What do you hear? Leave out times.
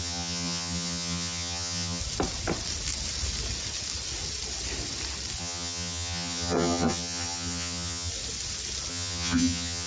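Steaks sizzling on a hot grill plate: a steady high hiss that starts as the meat goes down, with a few light clicks scattered through it.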